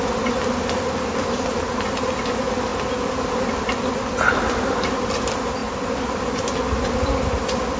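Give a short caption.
A honeybee swarm clustered on a tree branch, buzzing: the steady hum of many bees.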